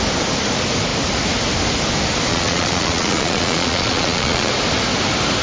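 Steady rushing of fast-flowing water, as a mountain stream or waterfall sounds up close: a loud, even hiss without breaks.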